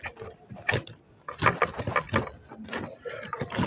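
A knife cutting the hard core out of a raw cabbage head: a run of crisp crunching and snapping cuts, coming thickest in the second half.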